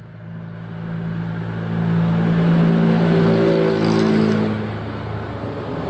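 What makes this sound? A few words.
vehicle engine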